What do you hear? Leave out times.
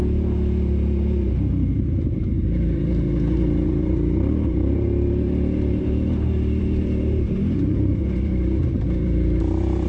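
KTM 990 Adventure S's 999 cc V-twin engine running under way, its note rising and falling again and again with the throttle.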